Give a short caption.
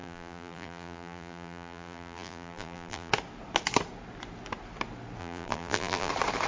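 A cardboard gift box with a clear plastic window is handled and turned over in the hands, giving scattered sharp clicks and taps.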